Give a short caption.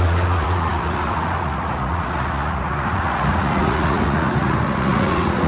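Steady rush of freeway traffic going past at speed.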